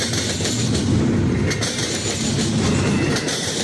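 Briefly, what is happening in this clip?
Intermodal freight train cars rolling past: steel wheels on rail give a loud, steady rumble and rattle.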